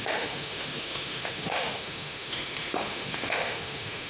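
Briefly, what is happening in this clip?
A cup scooping and pressing into damp rice flour in an aluminium bowl. It gives about ten light knocks and scrapes at uneven intervals over a steady hiss.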